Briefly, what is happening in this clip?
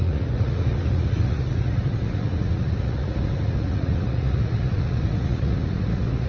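Steady low rumble of a large towboat's diesel engines pushing a loaded barge tow upriver, heard across the water, with an even deep hum and no change in pitch.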